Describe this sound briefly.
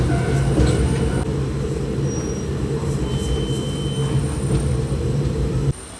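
Kominato Railway diesel railcar running, heard from inside the carriage: a loud, steady engine drone with rail and wheel noise.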